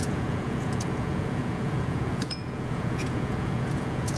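A knife cutting into a baked pie crust in a thin aluminium pie pan: a few small, sharp clicks and crinkles as the blade meets the crust and the metal pan, over a steady low background hum.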